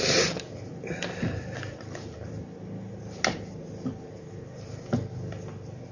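Pie dough being pressed and molded by hand into a metal pie pan: faint soft handling sounds with a few light clicks against the tin, the sharpest about three seconds in. A short breath through the nose near the start is the loudest sound, over a faint steady hum.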